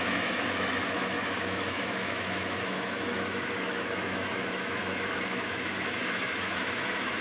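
Kubota combine harvester running steadily, a constant mechanical drone with a low hum.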